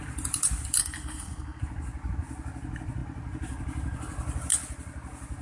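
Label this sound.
crab shell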